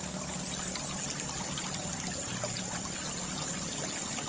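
Water running steadily down a narrow concrete irrigation channel, a continuous trickling.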